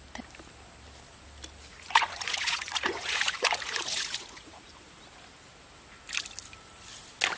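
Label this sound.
water splashing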